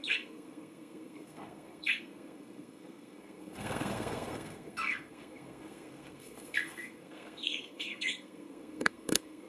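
Pet budgerigars giving short, high chirps every second or two, over a low steady hum. A second-long burst of rushing noise comes about three and a half seconds in, and two sharp clicks come near the end.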